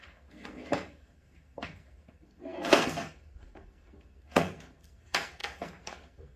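Hand tools and sockets being handled: scattered sharp metallic clacks, a louder rattle about two and a half seconds in, and a quick run of clicks near the end.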